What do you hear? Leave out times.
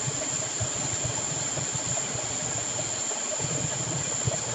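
Slurry from the gold-processing tumbler drums rushing out through a pipe into cloth sacks in a settling pit, a steady hissing flow.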